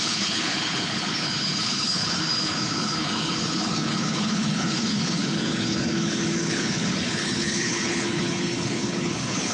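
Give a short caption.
Airbus A330 jet engines running with a steady, many-toned whine.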